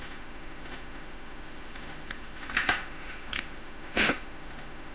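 Scattered clicks and taps on a computer mouse and keyboard, a few sharp ones with the loudest about four seconds in, over a faint, low, steady hum.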